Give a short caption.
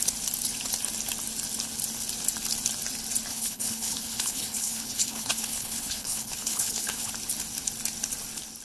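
Bacon sizzling and popping on a hot flat-top griddle, a dense steady crackle of spitting fat.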